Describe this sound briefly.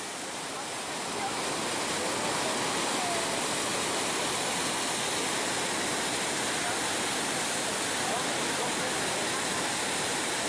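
Glacial meltwater of the Trümmelbach rushing through its rock gorge.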